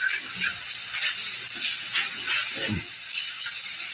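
Paper rustling and shuffling close to a desk microphone: a run of irregular short crackles.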